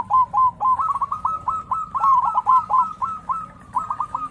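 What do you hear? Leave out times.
Zebra dove singing: quick runs of short, clipped cooing notes at one pitch, in three phrases.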